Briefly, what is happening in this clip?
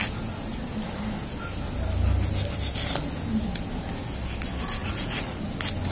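Nail file scraping across the tips of natural fingernails in bursts of quick short strokes, squaring off the nail edges. A faint steady high hiss sits under it.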